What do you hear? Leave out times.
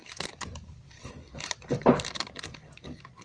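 Packaging being handled and opened.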